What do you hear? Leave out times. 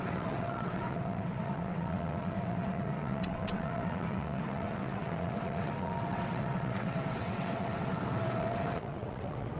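Motorboat engines running steadily with a constant whine, the sound shifting abruptly a few times.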